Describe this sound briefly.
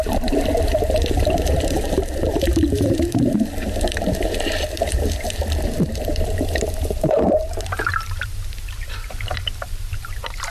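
Sea water sloshing and gurgling around a camera held at the waterline, some of it heard underwater, over a steady low rumble.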